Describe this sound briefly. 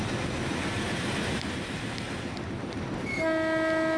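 Diesel locomotive running, heard from inside its cab with steady engine and wheel-on-rail noise. Its multi-tone air horn sounds as the train approaches a station.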